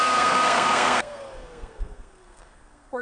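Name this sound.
leaf blower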